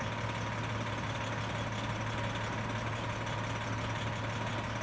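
Fire engine's engine idling steadily at the roadside, a constant low hum, which cuts off suddenly near the end.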